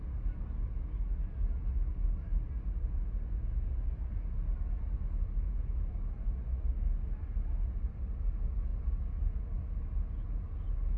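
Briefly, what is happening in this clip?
Wind buffeting the microphone: a steady low rumble that flutters in loudness, with no distinct events.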